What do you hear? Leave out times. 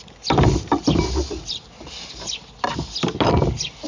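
Rolling pin pushed and dragged over homemade noodle dough in several rough strokes, with a small bird chirping repeatedly in short falling notes.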